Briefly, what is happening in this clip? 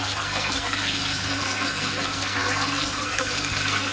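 Aquarium water circulating, with a steady trickling and bubbling from the pump and filter over a constant low electrical hum with a regular low pulse. A few faint knocks come through.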